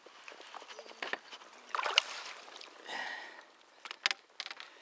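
Water splashing and sloshing in irregular bursts as a hooked herabuna (crucian carp) thrashes at the surface and is scooped into a landing net.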